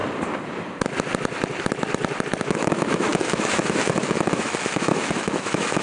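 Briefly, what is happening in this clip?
Celtic Fireworks Bish Bash Bosh firework cake firing: a rapid, unbroken stream of shots bursting with crackle.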